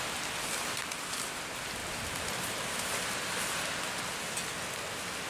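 Rain falling steadily in a storm, a continuous hiss with a few sharp drop ticks.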